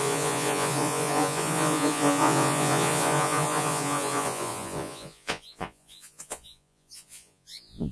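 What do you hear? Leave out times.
Einhell random orbital sander running steadily with a buzzing hum as it sands pine boards.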